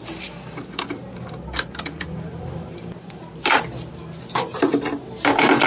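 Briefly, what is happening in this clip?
Light clicks and clinks of small metal lantern parts being handled.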